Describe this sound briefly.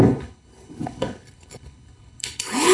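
A run of short crunching crackles as brittle white shell fragments are broken up by hand.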